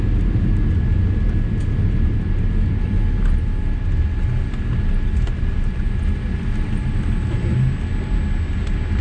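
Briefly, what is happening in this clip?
Cabin noise of a Boeing 787-8 in its landing rollout, ground spoilers up.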